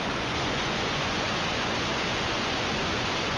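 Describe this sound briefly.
Steady, even rushing hiss of airflow and propeller noise on the microphone of a camcorder carried aboard an RC aircraft in flight, with a faint steady whine underneath.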